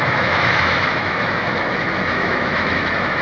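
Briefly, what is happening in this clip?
Freight train of covered hopper wagons rolling past with a steady rumble and wheel clatter.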